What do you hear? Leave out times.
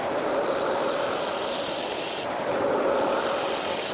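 Wood lathe spinning a cumaru log blank while a hand-held gouge cuts across its face.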